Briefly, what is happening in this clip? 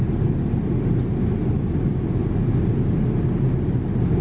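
Steady in-flight cabin noise inside a Boeing 787-8 airliner at cruise: a constant, deep rush of airflow and engine noise that does not change.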